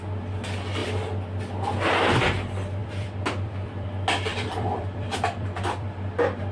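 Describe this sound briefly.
Metal palette knife scraping cream frosting off against the rim of a plastic bowl and tapping on it: scattered sharp taps and a few longer scrapes, over a steady low hum.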